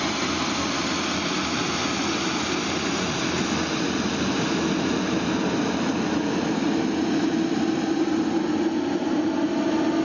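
Scania 94D diesel sweeper truck working along the kerb: a steady mechanical drone of the engine and sweeping gear, with its rotating brushes scrubbing dust off the road, growing a little louder partway through.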